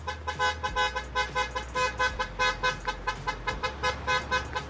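A car horn beeping in rapid, evenly repeated toots, about four a second, all at one pitch, over a low hum.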